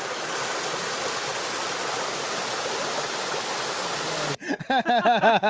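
Small rainforest stream splashing over mossy rocks, a steady rushing of water. About four seconds in it cuts off and a woman laughs heartily in quick, repeated bursts, louder than the water.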